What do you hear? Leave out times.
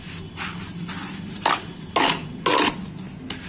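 A plastic scoop scraping and knocking through wet sand and cement as the mortar is mixed by hand.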